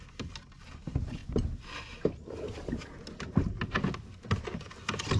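Irregular knocks, thumps and rustling from gear and feet being moved around in a kayak.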